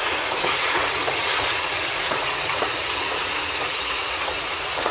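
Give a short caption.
2-10-0 steam locomotive 90775 passing close by with its train, amid steam hiss and running noise.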